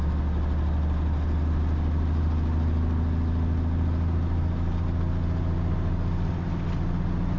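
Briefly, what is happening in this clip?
Diesel engine of a 1983 Kenworth K100 cabover truck running under way, heard inside the cab as a steady low drone with road noise.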